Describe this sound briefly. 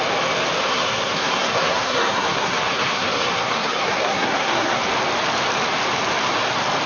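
Model trains running on O-gauge track: a steady rolling noise of metal wheels on the rails with motor hum, as a Weaver GE U25B diesel model in Chessie paint hauls a string of loaded coal hoppers.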